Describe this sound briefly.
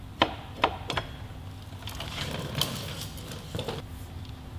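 Socket ratchet clicking in short irregular runs as the 12 mm mounting bolts of the front brake calipers are undone, with sharper metallic clinks and knocks of the bolts and tools in between.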